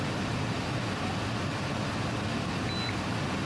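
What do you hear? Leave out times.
Short, high key-press beeps from an Innova 5610 scan tool, seven of them at uneven gaps, over the steady low rumble of a car engine idling.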